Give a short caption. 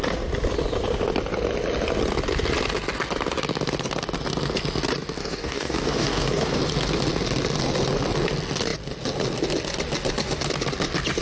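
Skateboard wheels rolling on concrete plaza paving, heard close to the ground: a loud, dense rolling rumble full of small clicks, with a few stronger knocks.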